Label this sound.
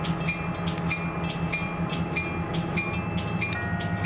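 locomotive bell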